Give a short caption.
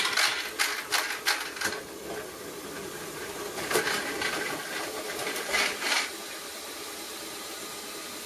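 Motorised Lego train wagons and Technic mechanisms running on plastic Lego track through a double-crossover switch.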